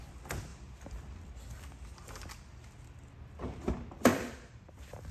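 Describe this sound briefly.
A few scattered knocks and thumps over a low steady rumble.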